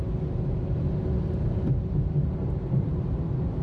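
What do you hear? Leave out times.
Cabin sound of a Volkswagen Jetta 1.4 TSI turbo four-cylinder pulling at highway speed during a rolling acceleration: a steady engine drone over road and tyre noise.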